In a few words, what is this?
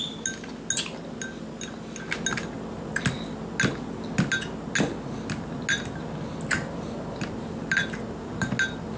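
fork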